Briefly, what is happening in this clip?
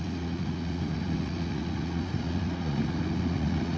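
Kubota combine harvester running steadily as it cuts rice, its engine hum growing louder as it comes closer.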